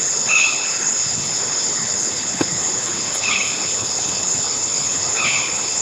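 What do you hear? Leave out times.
Forest ambience: a steady, high-pitched insect chorus of crickets or cicadas.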